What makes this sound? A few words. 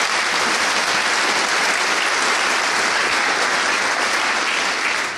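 audience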